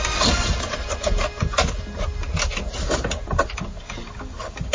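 Scattered light plastic clicks and knocks with rustling as gloved hands work the wiring connectors at the back of a BMW CCC navigation head unit. Two sharper clicks stand out, about half a second in and near the end.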